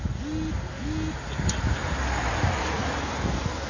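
A road vehicle going past, its noise swelling over a couple of seconds and then easing, over a steady low rumble.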